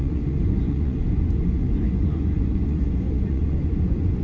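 Steady low rumble inside the cabin of a Boeing 737-800 on its approach to land: engine and airflow noise.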